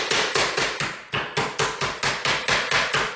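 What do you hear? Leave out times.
Meat cleaver pounding raw chicken breast tenders flat on a cutting board.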